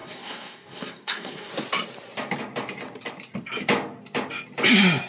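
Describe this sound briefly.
Knocks, clicks and rustling from handling a washing machine's power cord and plugging it into a wall outlet behind the machine.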